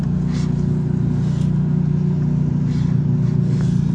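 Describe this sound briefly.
Steady low engine drone running throughout.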